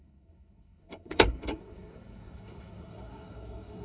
Sound effects > Vehicles
Jeep Wangler Back Hatch Tailgate Door
The back hatch or tailgate on a Jeep Wrangler Sahara, closed and opened a few times.
automobile, car, door, hatch, metal, vehicle